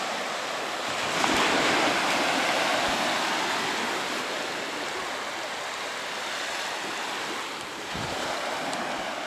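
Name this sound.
sea waves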